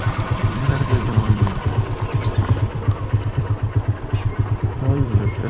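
Honda Unicorn motorcycle's single-cylinder four-stroke engine running at low revs, with a steady, even beat of about a dozen firing pulses a second.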